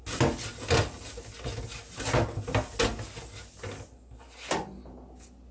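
Oiled paper towel scrubbed around the inside of a new stainless-steel wok in several irregular rubbing strokes, the last one near the end, wiping off the residue of factory polishing compound.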